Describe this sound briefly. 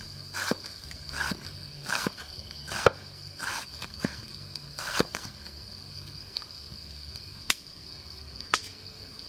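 Cleaver chopping banana blossom on a wooden cutting board.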